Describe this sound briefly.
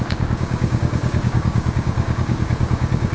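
Kawasaki ER-6n's parallel-twin engine idling steadily, heard through a helmet camera.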